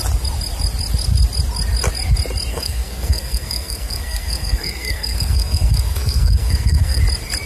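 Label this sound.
insect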